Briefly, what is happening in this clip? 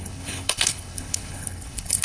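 Irregular light clicks and knocks, about a dozen, from long bamboo poles being carried and handled, over a faint low hum.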